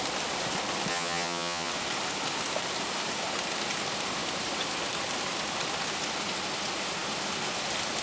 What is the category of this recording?
Soundscapes > Nature